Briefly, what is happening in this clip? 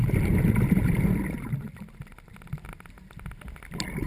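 Scuba regulator exhaust bubbles heard under water.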